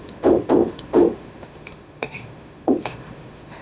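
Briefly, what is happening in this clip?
Stylus writing on a tablet screen: about a dozen short scratchy strokes and taps as a word is handwritten.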